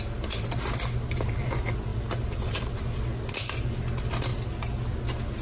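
Metal kitchen tongs clicking and tapping against a paratha and the frying pan as it is pressed and turned: a string of irregular sharp clicks, two louder ones about half a second in and past the middle, over a steady low hum.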